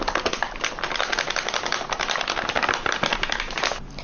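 A flour bag crinkling as it is tipped and shaken to pour flour into a plastic bowl, a dense run of small crackles that stops just before the end.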